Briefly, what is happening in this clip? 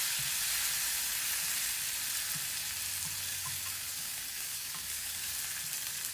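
Freshly washed curry leaves frying in hot coconut oil with dried red chillies and dal, sizzling steadily while a spoon stirs them around a nonstick pan with faint knocks.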